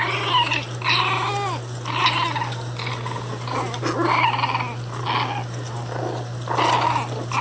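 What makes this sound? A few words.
dog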